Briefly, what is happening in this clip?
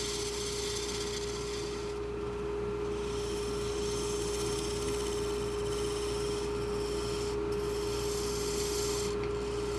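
Wood lathe running with a steady motor whine while something is held against the spinning ash workpiece, making a hissing rub that breaks off briefly now and then.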